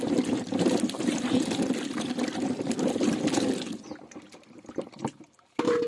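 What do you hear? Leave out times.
Potatoes being washed by hand in water, with scattered knocks and splashes.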